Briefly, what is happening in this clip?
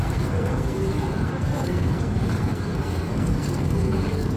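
Swimming-pool water sloshing and lapping as a person moves through it chest-deep, over a steady low rumble.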